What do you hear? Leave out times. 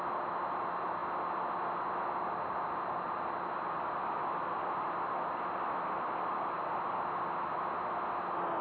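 Mikado Logo 600SX electric RC helicopter's motor and main rotor heard from an onboard camera, holding a steady whine at flying headspeed.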